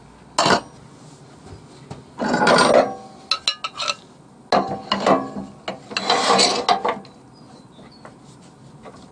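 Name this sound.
lathe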